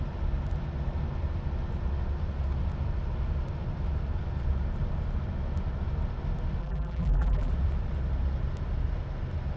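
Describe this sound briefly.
VW LT35 light truck driving at a steady cruising speed: an even, low engine drone mixed with tyre and road noise.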